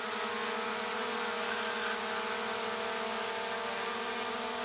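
Quadcopter drone hovering close overhead: a steady propeller whine over a hiss of rotor wash, cutting off suddenly at the very end.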